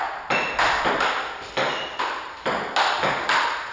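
Table tennis rally: the celluloid ball clicking off the paddles and the table in a steady back-and-forth, about two hits a second, each sharp tick trailing off in a short echo.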